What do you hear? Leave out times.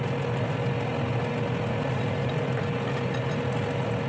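Halogen convection oven running.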